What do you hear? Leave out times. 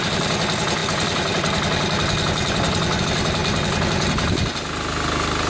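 Engine of a homemade bandsaw sawmill running with a rapid rattle.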